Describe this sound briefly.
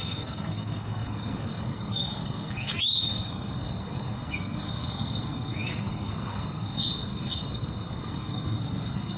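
Summer outdoor ambience: insects trill steadily.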